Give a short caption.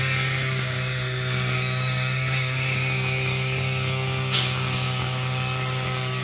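A steady low hum with a stack of even overtones, like an electrical or small-motor drone.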